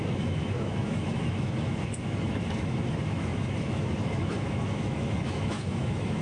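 A steady, loud low rumble with a hiss over it and no speech, with two faint ticks about two seconds in and near the end.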